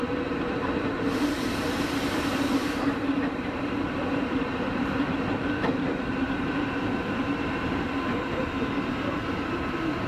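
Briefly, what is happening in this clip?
Tokyo Metro 03 series subway train running, heard from its chopper-controlled motor car: a steady whine from the traction equipment over wheel and rail noise.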